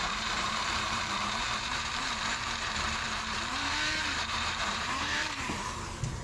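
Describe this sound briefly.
Small blender's motor running hard as it blends coconut with water into coconut milk.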